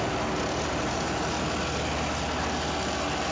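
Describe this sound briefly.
Vermeer SC 1152 stump grinder's engine running steadily at a constant speed.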